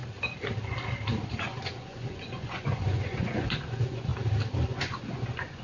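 A person chewing a bite of hot-sauced chicken wing: faint, irregular wet mouth clicks and smacks.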